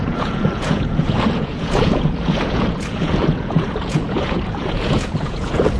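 Wind-driven chop lapping and slapping against a plastic kayak hull about twice a second, with wind buffeting the microphone.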